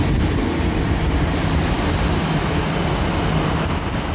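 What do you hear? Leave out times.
Class 158 diesel multiple unit running into the platform, its diesel engines rumbling steadily under wheel and brake noise as it slows.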